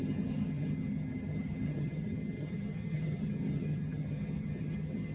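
Jet airliner engines and cabin noise heard from inside the passenger cabin while the plane moves along the ground: a steady hum with a few constant tones.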